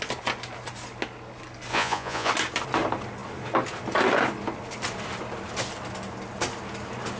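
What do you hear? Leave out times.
Clear plastic bag crinkling and rustling as raw squid is handled and tipped out of it.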